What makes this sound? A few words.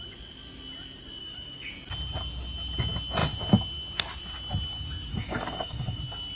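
cooking gear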